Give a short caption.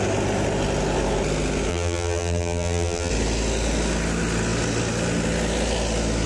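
Tractor engine running steadily while driving a belt-driven wheat thresher, with a constant low drone from the engine and machinery.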